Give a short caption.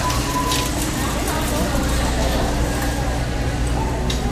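Big-box store ambience: a steady low hum with indistinct background voices and a few soft clicks.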